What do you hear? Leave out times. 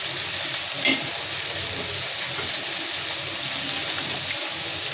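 Food frying in oil with a steady sizzle, punctuated by a few sharp clinks of a metal spoon against the pot as dal with a fish head is stirred.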